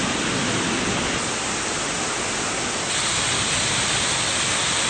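Steady rushing hiss of falling water. About three seconds in it turns louder and brighter as a waterfall pouring down artificial rock comes in.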